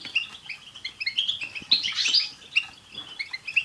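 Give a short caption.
Several European goldfinches singing together: a dense, unbroken twittering of quick chirps, with a few high, thin notes scattered through it.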